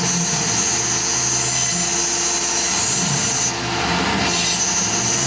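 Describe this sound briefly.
Tormach PCNC 1100 CNC mill's spindle driving a small end mill through a steel cufflink blank: a steady cutting whine that drops out briefly several times.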